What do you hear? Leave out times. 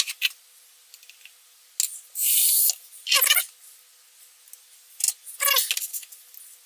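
Handling noises of a plastic shaker bottle and kitchen items.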